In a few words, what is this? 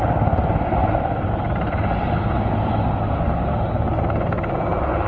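helicopter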